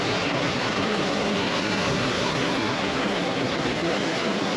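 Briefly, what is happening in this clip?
Ocean surf washing onto a sandy beach.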